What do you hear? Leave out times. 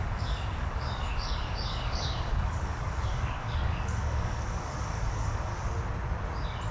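Small songbirds chirping.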